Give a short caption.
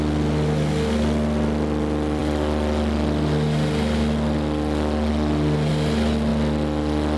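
Douglas DC-3's twin radial piston engines running, heard from inside the cabin as the aircraft rolls along the runway.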